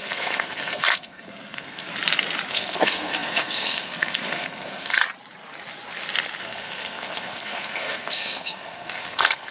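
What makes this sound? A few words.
ambience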